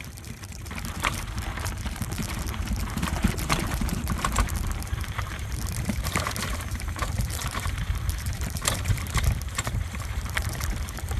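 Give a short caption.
Mountain bike tyres rolling fast over loose gravel and stones: a continuous crunching crackle full of small clicks, over a steady low rumble.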